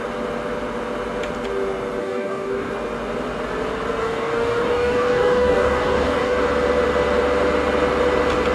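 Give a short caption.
The HP Compaq dc7800 USDT's cooling fan whirs faintly and speeds up in steps as its idle speed is raised in the BIOS. Its hum rises in pitch and grows louder.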